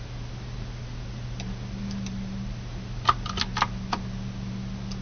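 Scattered clicks of a computer keyboard, with a quick run of several keystrokes about three and a half seconds in, over a steady low hum.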